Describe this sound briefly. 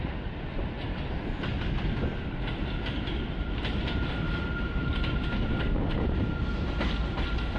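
R62 New York City subway train running slowly along an elevated track, wheels rumbling on the rails.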